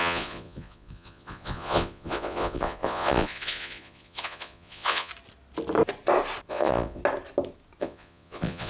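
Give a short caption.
Butternut squash and oregano frying in a stainless steel pot, stirred with a wooden spoon: a steady sizzle and scraping.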